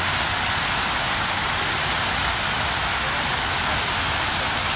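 Crown Fountain's water sheeting down its glass-brick tower and splashing onto the shallow wet plaza at its base: a steady rush of falling water.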